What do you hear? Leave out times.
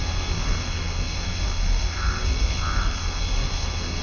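Bald eagles calling in rapid runs of high, chittering notes.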